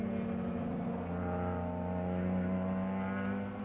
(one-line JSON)
{"title": "Porcen di Pedavena BL, Italia - Rally in Pedavena", "date": "2019-10-19 15:00:00", "description": "XXXVII Pedavena - Croce d'Aune, Campionato Italiano Velocità Montagna (Rally).\nDeafening noise of cars on the pass and the delicate sound of rain.\nSony PCM-D100", "latitude": "46.05", "longitude": "11.87", "altitude": "505", "timezone": "Europe/Rome"}